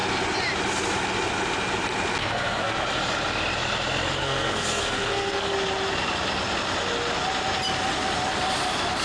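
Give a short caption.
Heavy diesel semi-truck engine running steadily at low revs, with a low, even hum that swells a little now and then.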